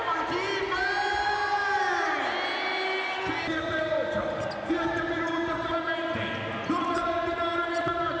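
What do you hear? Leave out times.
Basketball dribbled on a hardwood gym floor under loud, continuous voices that fill the hall.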